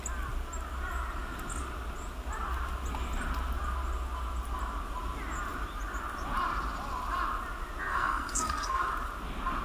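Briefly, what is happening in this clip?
A varied tit gives four quick, thin, very high call notes.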